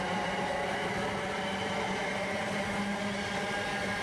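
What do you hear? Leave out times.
Electric multiple-unit passenger train running past close by: a steady rumble of wheels on the rails with a motor whine.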